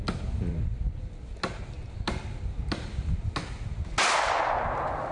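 A blade chopping into wood by hand, about one sharp strike every two-thirds of a second, over a low wind rumble on the microphone. Near the end a sudden loud rushing sound cuts in and fades over a second or so.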